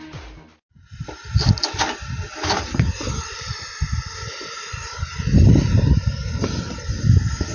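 Wood fire burning in a steam boiler's firebox with the blower on: a steady hiss with sharp crackles and irregular low thumps.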